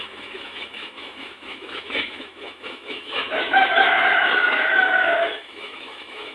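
A rooster crowing once, a single long call that starts about three and a half seconds in and lasts about two seconds.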